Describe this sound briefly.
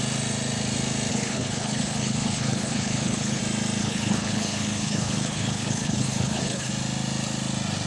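Murray riding lawn tractor's engine running steadily as the tractor drives through snow pushing a front plow blade.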